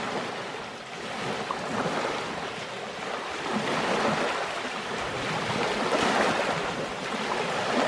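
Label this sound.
waves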